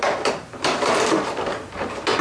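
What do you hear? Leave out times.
Stiff clear plastic blister trays from a figure's packaging being pulled apart and handled, giving an irregular run of crinkles and clacks of plastic.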